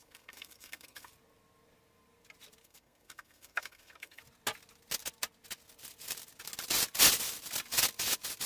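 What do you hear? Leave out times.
Unpacking noises around a newly uncrated sliding table saw: scattered clicks, knocks and rustling of parts and packing being handled.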